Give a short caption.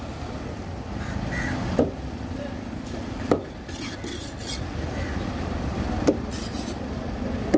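Heavy curved knife chopping a trevally into steaks on a wooden block.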